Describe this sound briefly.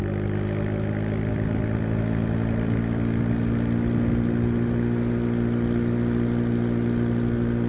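Husqvarna Svartpilen 401's single-cylinder engine under way.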